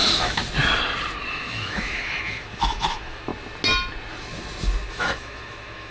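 A long breathy exhale, then a few light clicks and one sharp metallic clink with a brief ring as the soldering iron is set down, followed by a couple of softer knocks.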